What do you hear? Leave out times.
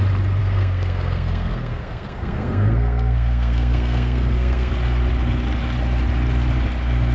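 Outboard motor driving a small dinghy along at speed, with its wake splashing beside the hull.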